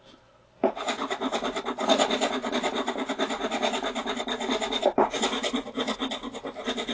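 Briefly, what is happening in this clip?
Scratching the coating off a 'match three' scratch-off game ticket.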